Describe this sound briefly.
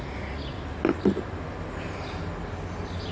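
Small birds chirping on and off over a steady low background hum.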